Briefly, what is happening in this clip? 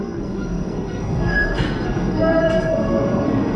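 TTC Flexity Outlook streetcar running on its rails: a steady low rumble, with wheel squeal as several held high tones that come and go and shift pitch.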